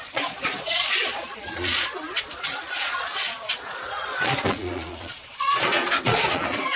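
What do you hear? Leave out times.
Goats and chickens calling in a barnyard, over repeated knocks and rattles of feed being scooped and plastic buckets being handled.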